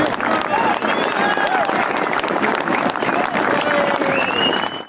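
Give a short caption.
Crowd applauding and cheering.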